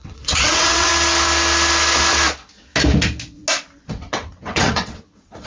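Cordless drill/driver running for about two seconds with a steady whine, backing a screw out of an electric heater's sheet-metal casing. After it stops, a string of sharp clatters and knocks as the loose metal panel is handled.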